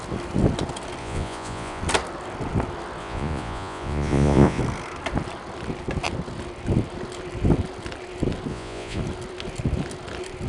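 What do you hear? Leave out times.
Wheels rolling along an asphalt road.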